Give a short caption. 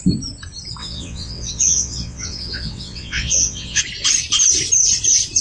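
Yellow bittern chicks in the nest peeping.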